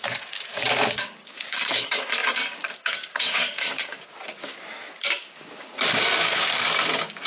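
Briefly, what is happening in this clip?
A steel log chain clinks and rattles as it is wrapped around a log on an ATV log arch.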